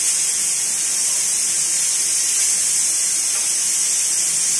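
Steady hiss from a gas stove while milk tea boils and froths up in a steel saucepan on the burner.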